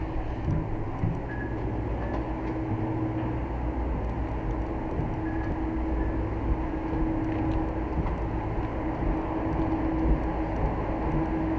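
Steady low rumble with a constant hum: airport machinery droning inside an enclosed jet bridge.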